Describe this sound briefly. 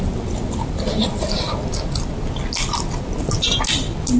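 A person chewing close to the microphone, working through a mouthful of fresh greens and bamboo-shoot curry, with short wet smacks and mouth clicks scattered through.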